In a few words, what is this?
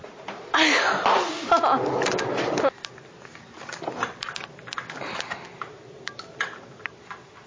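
hand tools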